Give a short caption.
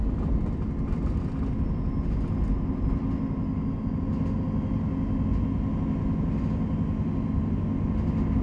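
Inside a 2003 MAN NG 313 articulated city bus under way: the diesel engine runs steadily, with road noise and scattered rattles and clicks. A faint high whine rises and falls.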